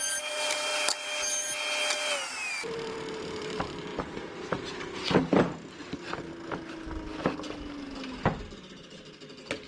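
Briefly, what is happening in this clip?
Table saw with a quarter-inch groove blade starting up and running with a steady whine while a pine hive-body board is pushed through to cut a divider groove.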